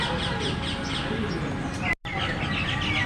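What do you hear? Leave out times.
Several small birds chirping and calling, quick short chirps overlapping one another.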